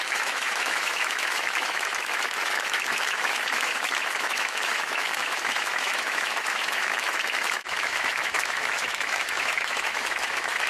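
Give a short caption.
A large crowd applauding steadily and at length.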